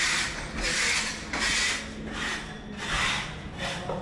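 Repeated rasping strokes, about one and a half a second, of a worker scraping by hand at a bare floor bed where the tiles have been lifted.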